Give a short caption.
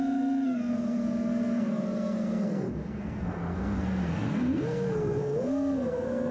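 FPV quadcopter's brushless motors (DYS Samguk Wei 2300kV) and propellers whining loudly, the pitch sweeping up and down with the throttle, over a haze of wind rush.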